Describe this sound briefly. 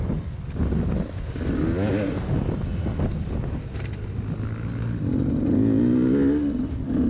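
Dirt bike engine revving up and backing off over and over, in short repeated rises in pitch as the throttle is opened and closed.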